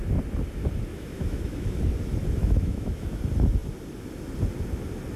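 Strong, gusty storm wind buffeting the microphone in loud, uneven rumbles, with breaking surf washing up the beach underneath.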